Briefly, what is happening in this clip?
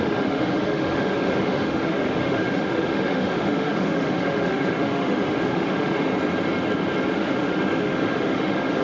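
Cabin noise of a Ryanair Boeing 737 on the runway during its landing roll: a loud, steady roar of jet engines and rolling wheels with a few steady whining tones above it.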